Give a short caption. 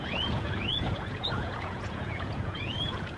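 Lake water lapping and sloshing while a lemming swims across, with small splashes.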